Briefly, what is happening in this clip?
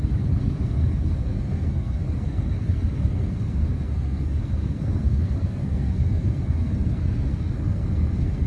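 Continuous thunder from a lightning storm: a constant low rumble like a freight train going by, with no separate claps.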